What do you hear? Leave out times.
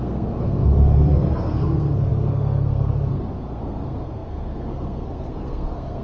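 City transit bus heard from inside, its engine and tyres making a steady low rumble as it drives.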